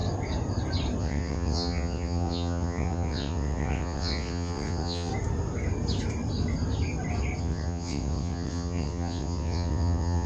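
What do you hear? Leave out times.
Small birds chirping: many short, high chirps in an irregular stream, over a steady low background noise.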